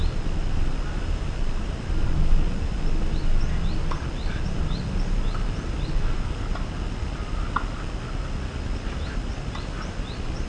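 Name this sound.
wind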